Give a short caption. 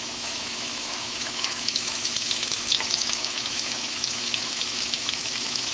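Flour-coated chicken pieces deep-frying in hot oil.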